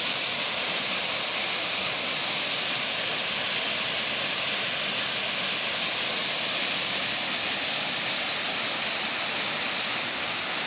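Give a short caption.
Waterfall plunging down a rock face into a pool: a steady rush of falling water.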